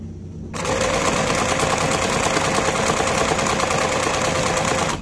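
Brother Pacesetter sewing machine stitching the closing bartack of a four-step buttonhole (step D). The motor and needle start about half a second in, run steadily for about four seconds, then stop abruptly as the buttonhole is finished.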